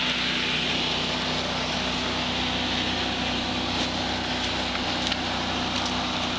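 A generator welder's engine running steadily at constant speed, with an even hum, powering the hoist of a portable skyline cable system.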